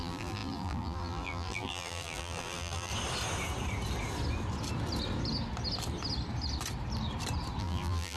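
Filleting knife working through a large snapper, giving scattered sharp clicks and crunches as the blade cuts along the bones and scales, over a steady low rumble. Small birds chirp repeatedly in the background, mostly in the first half.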